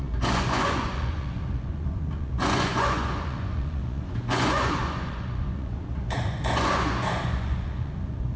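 Four short noisy bursts about two seconds apart, over a steady low hum: a wrench working loose the top transmission bolts, 18 mm, on a Volkswagen Mk7 GTI.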